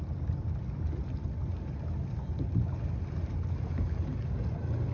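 Boat engine idling, a steady low hum, with one brief knock about two and a half seconds in.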